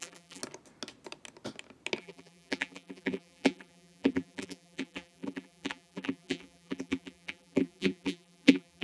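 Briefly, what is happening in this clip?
Long fingernails tapping quickly and irregularly on a hollow hard-plastic face mask, a steady stream of sharp clicking taps.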